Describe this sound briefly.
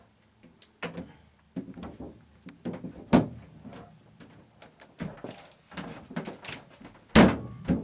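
Irregular wooden knocks and thumps.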